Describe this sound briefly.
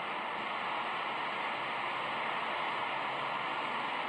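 A steady, loud rushing noise with no breaks or separate events.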